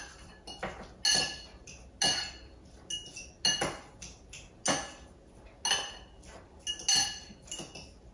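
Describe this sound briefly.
A metal fork clinking against a small glass bowl while mashing avocado and hard-boiled egg together.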